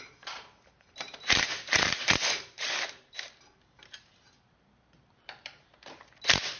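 A cordless drill/driver run in short bursts on a bolt of a tiller's steel tine housing, mixed with metal clicks and clanks as the housing is handled. The loudest bursts come about one and a half to two and a half seconds in and again near the end.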